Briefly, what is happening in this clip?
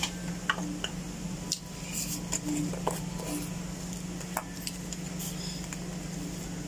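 Scattered light clicks and clinks of kitchen utensils being handled, over a steady low hum.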